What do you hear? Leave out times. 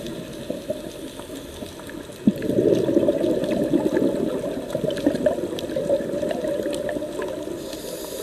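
Scuba diver breathing through a regulator, heard underwater: a short faint hiss at each inhalation.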